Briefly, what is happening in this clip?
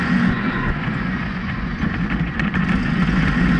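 Tube-frame off-road race buggy's engine heard from on board, running hard at racing speed with the rattle and rush of driving over dirt.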